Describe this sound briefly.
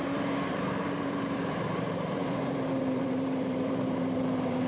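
Billy Goat Z3000 stand-on blower running at speed: its 35 hp Briggs & Stratton engine and large fan give a strong steady hum over a rush of air.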